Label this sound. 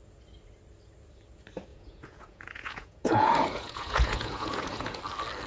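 fishing reel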